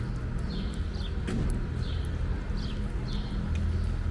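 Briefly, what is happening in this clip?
Cat eating wet cat food close up.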